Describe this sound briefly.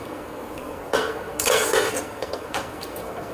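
A perforated steel ladle and steel plate clink and scrape against a pressure cooker as raw mutton pieces are tipped into the cooker. The clinks come irregularly, about a dozen in all, some ringing briefly.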